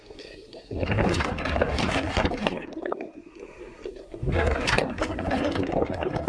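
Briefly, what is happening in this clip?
Scuba diver breathing through a regulator underwater.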